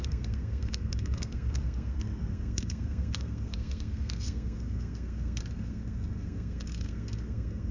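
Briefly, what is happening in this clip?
Outdoor background noise.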